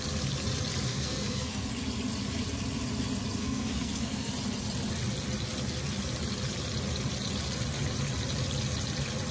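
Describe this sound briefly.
Hash browns (shredded potatoes) frying in hot oil in a pan.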